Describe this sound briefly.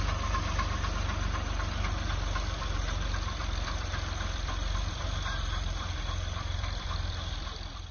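Tractor's diesel engine running steadily under load while pulling a tractor-mounted garlic digger through the soil.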